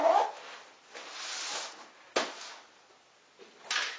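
A camera backpack being handled: nylon rustling, a zip drawn along for under a second, then a single sharp knock about halfway through and a brief rustle near the end.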